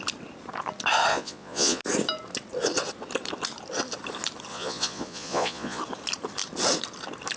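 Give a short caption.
Close-miked eating of Buldak spicy chicken noodles.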